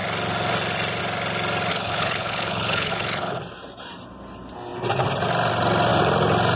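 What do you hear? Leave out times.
Scroll saw running, its fine blade cutting small interior openings in 3/4-inch pine.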